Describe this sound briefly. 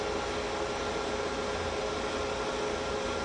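Dell PowerEdge 2850 rack server's cooling fans running during its power-on self-test: a steady whir and hiss with a couple of held tones, unchanging throughout.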